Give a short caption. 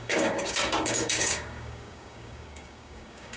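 Metal clicks, rattles and clanks from vice grips being worked on the riding mower deck's heavy belt-tension spring.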